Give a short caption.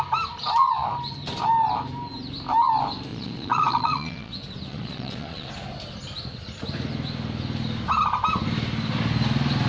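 Local-strain zebra dove (perkutut) cooing.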